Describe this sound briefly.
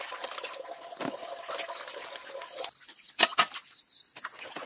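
Water sloshing and trickling as fresh turmeric roots are washed in a basin, with light clicks of roots dropped into a woven bamboo basket.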